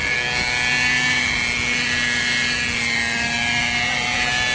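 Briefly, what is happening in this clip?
Radio-controlled model helicopter running steadily, its engine and rotor whine wavering up and down in pitch as it lifts off and hovers low over the water.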